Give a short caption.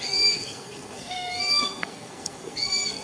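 Glossy black-cockatoos calling.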